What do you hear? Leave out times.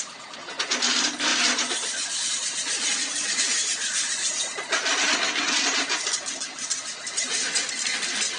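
Stepper motors of a homemade XY gantry CNC, run by Grbl, jogging through a coarse spiral of short straight moves: a buzzing whine with metallic rattle that starts and stops with each move, its pitch differing from move to move. Each move's length sets a different acceleration and top speed, so the gantry is shaken at a wide range of frequencies.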